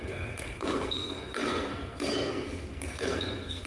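Pickleball doubles rally: about six sharp pops, roughly one every 0.7 s, as composite paddles strike the hollow plastic ball, with the odd bounce of the ball on the court. Each pop echoes in the big gym.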